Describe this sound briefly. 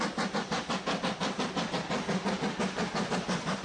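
GWR Large Prairie steam tank locomotive No. 4110 working hard up the line towards the listener, its exhaust beating in a rapid, even rhythm that grows louder as it approaches.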